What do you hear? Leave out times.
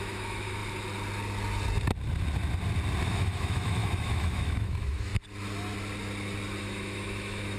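Steady drone of a jump plane's engine heard from inside the cabin, with wind rushing past the open door.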